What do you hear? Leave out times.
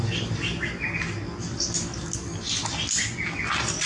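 A run of short, high chirps and squeaks from animals.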